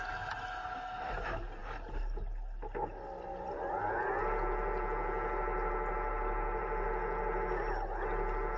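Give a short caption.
Electric motor of a diver propulsion vehicle (underwater scooter) whining underwater over a low rumble.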